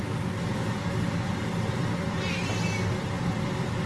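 Rolled oats being stirred and toasted in butter in a nonstick frying pan with a spatula, over a steady low hum.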